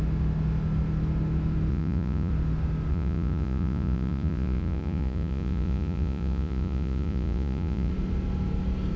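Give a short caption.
Airbus A350 cabin noise during the climb after takeoff: the steady drone of the Rolls-Royce Trent XWB engines and rushing air, heard inside the cabin.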